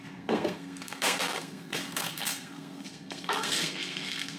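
A metal storage canister and a ceramic dog bowl handled on a stone countertop: the canister set down, its clamp lid opened and its contents reached into, giving four short bouts of clattering knocks and rattles.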